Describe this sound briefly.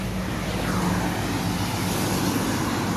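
A motor vehicle's engine humming at a steady low pitch, with road traffic noise around it.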